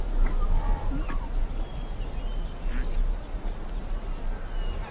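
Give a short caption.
Spotted hyenas calling.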